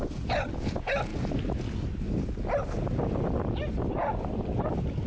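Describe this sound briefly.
Dogs giving a string of short barks and yips, several calls spread through the stretch, over heavy wind rumbling on the microphone.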